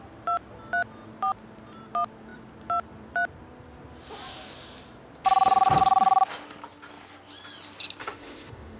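A mobile phone's keypad sounds seven short two-tone dialing beeps over about three and a half seconds as a number is tapped in. About two seconds later a phone rings once, a loud buzzy two-tone ring lasting about a second.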